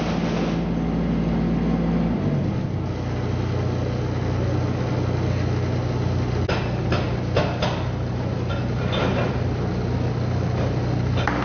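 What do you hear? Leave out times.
Kubota mini excavator's diesel engine running steadily.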